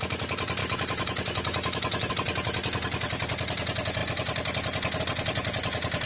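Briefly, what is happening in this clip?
Engine of a motorized outrigger boat (bangka) running steadily under way.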